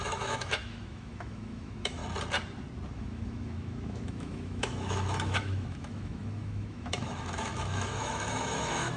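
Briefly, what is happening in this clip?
AC hose crimping machine being worked to crimp a fitting onto an air-conditioning hose.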